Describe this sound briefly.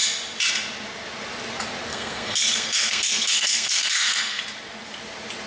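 Ratcheting PEX pipe cutter clicking as it is squeezed through red PEX tubing, in several runs of quick clicks.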